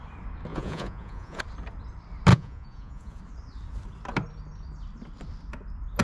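Four sharp plastic clicks and knocks from handling the STIHL RMA 443 C battery lawn mower, the loudest about two and a half seconds in and the last as the battery compartment is handled near the end. The mower's motor is not running.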